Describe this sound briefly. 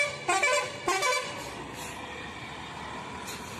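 Vehicle horns honking on a busy road. After a faint start there are two short horn blasts.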